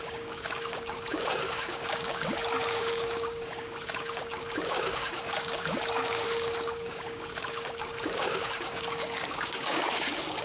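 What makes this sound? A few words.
water splashing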